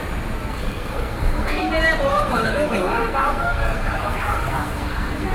聚葉里, Zhongshan District - In the Street
Walking through the small streets, Binaural recordings, Zoom H4n+ Soundman OKM II